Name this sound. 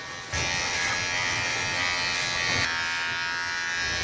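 electric motor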